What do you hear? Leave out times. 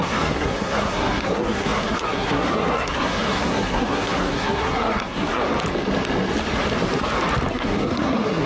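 Steady rushing noise of a dog sled running along a snow trail, with wind buffeting the microphone.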